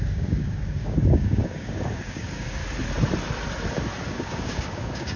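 Wind buffeting a phone microphone outdoors: an uneven low rumble in gusts, loudest about a second in.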